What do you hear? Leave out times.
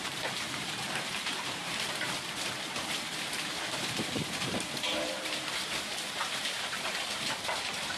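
Heavy thunderstorm rain pouring onto pavement and lawn, with small hailstones ticking on the concrete.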